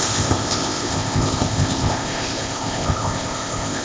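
Steady low hiss and hum from a pot of water heating on a kitchen stove.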